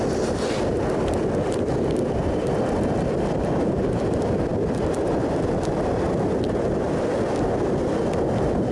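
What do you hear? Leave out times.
Wind rushing over the microphone of a 2007 Triumph Sprint ST 1050 at road speed, with the bike's three-cylinder engine running steadily underneath.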